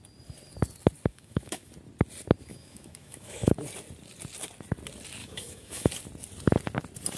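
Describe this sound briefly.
A knife cutting and chopping a fish on banana leaves laid on the ground, heard as irregular sharp knocks and taps.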